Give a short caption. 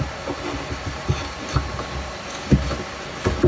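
Scattered faint clicks and light metal taps of a Defiance rifle action being screwed by hand onto the threads of a barrel held in a barrel vise, a few sharper knocks among them.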